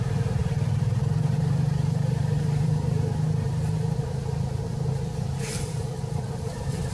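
Steady low drone of a motor vehicle's engine, a little louder between about a half and two and a half seconds in, with a few brief rustles near the end.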